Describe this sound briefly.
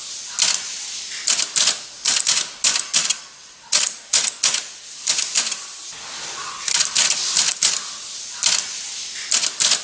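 Keys of a vintage manual typewriter clacking in quick runs of keystrokes.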